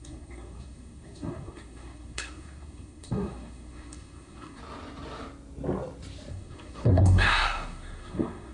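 Two people gulping beer from glasses, with soft swallowing sounds about a second apart. About six and a half seconds in comes a louder thump with a rush of breath.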